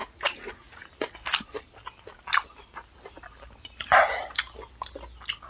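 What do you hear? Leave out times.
Close-miked chewing of a mouthful of pork biryani, with wet smacking and many sharp mouth clicks.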